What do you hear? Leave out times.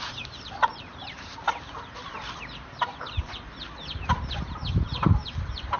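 Aseel chickens clucking: a run of short repeated clucks and many quick high-pitched calls over them, with a knock or two.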